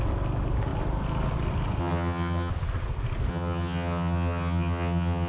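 Steady low rumble of wind buffeting the microphone over the running noise of a scooter being ridden.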